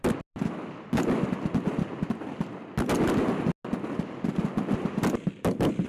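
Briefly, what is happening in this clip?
Many 5.56 mm service rifles (M4 carbines and M16-type rifles) firing together down a range: rapid, overlapping shots in dense strings. The firing breaks off briefly a few times.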